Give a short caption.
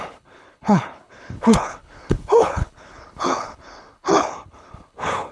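A man gasping and whimpering in distress.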